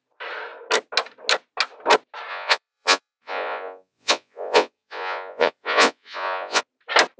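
Small neodymium magnetic balls snapping together in sharp clicks, about fourteen irregular ones, as strips of balls are set against a larger slab. Between the clicks there is a soft shushing as the ball strips slide across the tabletop.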